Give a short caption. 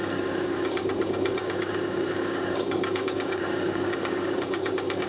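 A few faint taps.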